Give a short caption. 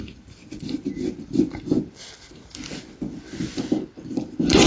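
A small screw being turned by hand with a screwdriver into a plastic bottle cap: intermittent creaking, crunching scrapes as the threads cut into the plastic.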